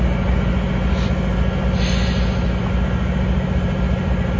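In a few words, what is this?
diesel locomotive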